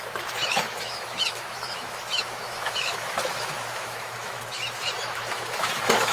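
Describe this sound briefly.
Koi splashing and gulping at the water's surface as they crowd in to feed, with a scatter of short high chirps through it.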